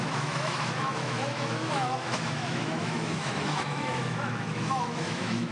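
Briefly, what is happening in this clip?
Several banger racing cars' engines running hard as they race round the track.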